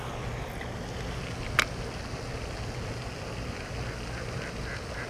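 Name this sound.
duck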